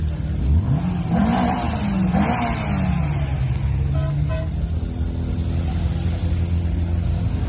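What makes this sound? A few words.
car engine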